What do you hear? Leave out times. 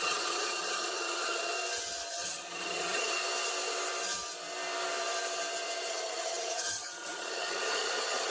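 Evolution S380CPS 15-inch chop saw's carbide-tipped, low-RPM blade cutting through metal stock.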